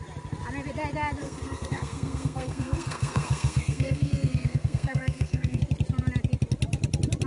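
A motorcycle engine running close by, a low, evenly pulsing beat that grows louder about three seconds in and falls away at the end. A woman's voice speaks over it.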